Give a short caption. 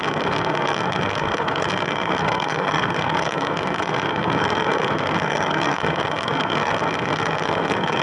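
Steady in-flight noise of a KC-135 Stratotanker heard from inside the boom operator's pod: engine drone and rushing airflow, with a few constant tones running through it.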